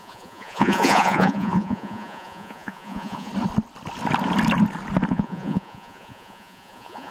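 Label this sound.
sea waves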